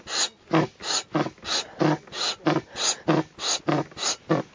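Air pump inflating a Soviet rubber inflatable boat from 1987, worked in an even rhythm of about three strokes a second, each stroke a short puff of rushing air. The boat is being topped up because it slowly loses air.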